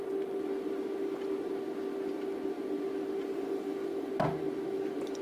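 A drinking glass set down on a hard surface with one sharp knock about three-quarters of the way in, over a steady hum.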